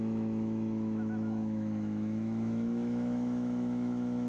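Portable fire pump's petrol engine running at full throttle with a steady high note, pumping water out through the hoses under load.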